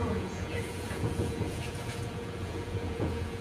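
Interior running noise of a Konstal 805Na tram: a steady low rumble with a constant thin hum over it.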